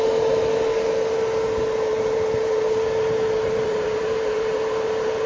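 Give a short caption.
Cooling fan of an Acme DynaRock Party Scan barrel scanner light running just after power-on: a steady one-note hum, very noisy.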